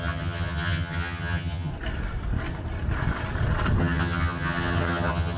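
City street traffic on a wet road: vehicle engines running, with a brief low rumble swelling about three and a half seconds in.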